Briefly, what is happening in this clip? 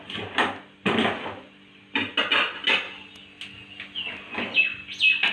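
A ladle scooping idli batter from a plastic tub and pouring it into a steel idli steamer: a busy run of sharp taps and scrapes against the tub's rim and the idli plates.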